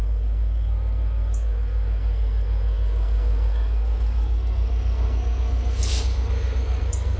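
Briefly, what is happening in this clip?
Loud, steady low rumble of wind buffeting the microphone. Over it come about eight short, sharp, high chip notes from a bird, typical of a northern cardinal's alarm chip near its nest.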